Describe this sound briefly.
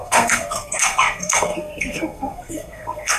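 Close-up chewing of a hand-fed mouthful of fried fish and rice.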